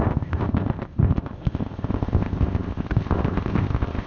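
Wind buffeting the phone's microphone while riding along in road traffic, with engine and road noise underneath.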